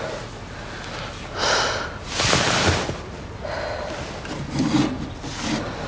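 A person breathing hard in several ragged, gasping breaths, the loudest about two seconds in.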